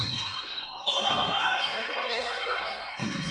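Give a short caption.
Basketball game sounds: the ball thudding on the hardwood court with a few sharp knocks, short high squeals, and players and spectators calling out, all echoing in a large gym.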